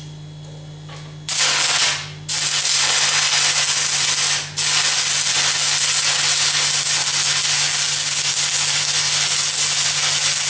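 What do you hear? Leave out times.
Stick-welding arc on steel pipe with a cellulose-coated 6010/8010 electrode.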